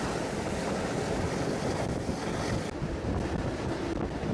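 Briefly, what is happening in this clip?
Rehman Baba Express passenger coach running at speed, heard from an open window: a steady rumble and clatter of wheels on the track, mixed with wind buffeting the microphone.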